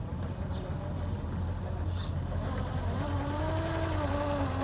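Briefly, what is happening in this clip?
Electric motor and gear whine of an RC scale Land Rover Series III 109 crawler driving slowly over loose soil, the pitch wavering up and down with the throttle.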